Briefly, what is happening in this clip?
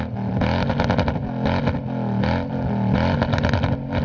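Lexus GX's V8 through an aftermarket exhaust, revved in a run of quick throttle blips, the pitch rising and falling with each.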